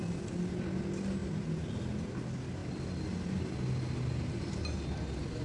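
Steady low rumble of dining-room background noise, with a few light clinks of spoon and fork against a bowl about four seconds in.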